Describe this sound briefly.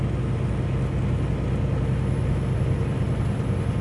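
Semi truck running at a steady cruise: an even engine drone with road noise.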